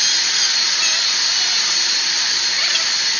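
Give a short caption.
Electric sanders running on a solid-wood table top, a steady whir with a sanding hiss.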